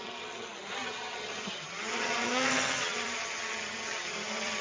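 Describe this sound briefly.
Small camera drone's propellers buzzing close by, the pitch dipping and rising several times as it manoeuvres.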